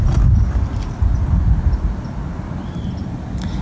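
Uneven low rumble on the microphone with a few faint clicks.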